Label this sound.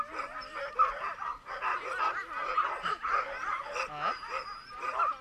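dogs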